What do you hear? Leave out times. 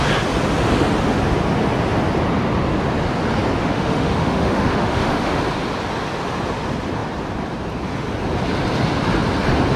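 Ocean surf breaking and washing up a sandy beach, a continuous rushing that swells as each wave comes in, with wind buffeting the microphone.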